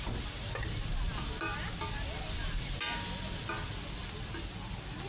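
Pad thai frying on a large flat metal griddle pan, sizzling steadily while a metal spatula scrapes and strikes the pan. About five ringing clanks stand out, the loudest about three seconds in.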